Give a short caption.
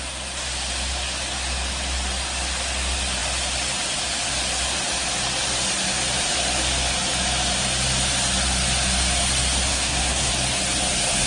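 Diesel locomotive hauling a Network Rail train of tank wagons slowly past, its engine running steadily with a low hum under the rolling noise of the wheels.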